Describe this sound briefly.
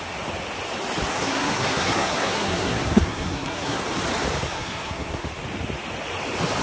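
Small surf waves washing up the beach and draining back.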